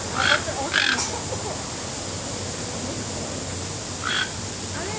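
Toucan giving short croaking calls, three in quick succession at the start and one more after about four seconds.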